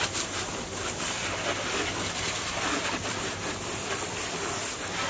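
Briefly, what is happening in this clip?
Garden hose spray hissing and spattering on a personal watercraft's hull, rinsing off soap suds. The noise is steady and rises and falls in strength.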